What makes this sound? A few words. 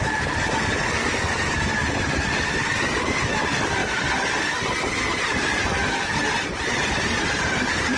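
rope pulley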